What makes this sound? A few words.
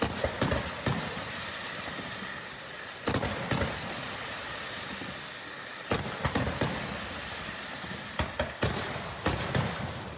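fireworks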